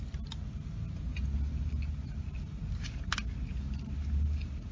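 Eating sounds: chewing a mouthful of fried rice, with a few sharp clicks of a plastic utensil against a plastic takeout container, the loudest a little past three seconds in. A steady low rumble runs underneath.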